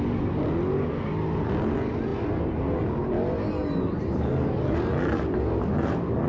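Several car engines running and revving, the pitches rising and falling and overlapping, over a steady low rumble.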